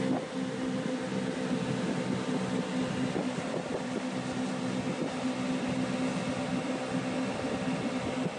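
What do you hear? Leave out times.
Wakeboard tow boat's engine running steadily at towing speed, with water rushing in the churning wake and wind on the moving boat.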